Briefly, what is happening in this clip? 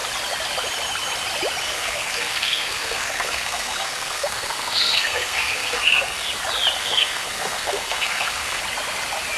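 Steady hiss of running water, with short high chirps scattered through it.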